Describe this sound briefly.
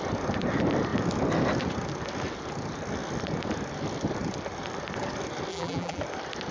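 Mountain bike rolling along an asphalt road: steady tyre and wind noise on the phone's microphone, with many small clicks and rattles from the bike.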